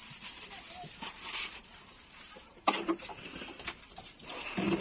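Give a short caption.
Crickets chirring in a steady high-pitched drone, with a few short soft knocks from someone soaping and scrubbing herself.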